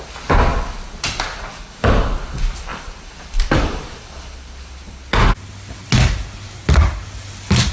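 A series of about eight heavy thuds, four spaced well apart and then four coming twice as fast.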